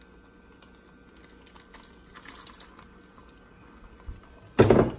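Chunky tomato sauce sliding out of a glass jar into a pot of cooked ground beef and beans, with a few faint clicks and a short soft splatter, then one loud knock near the end.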